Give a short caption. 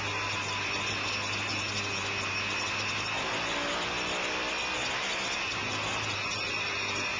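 Onboard sound of a sport motorcycle at speed on a racetrack: the engine runs hard under steady wind rush.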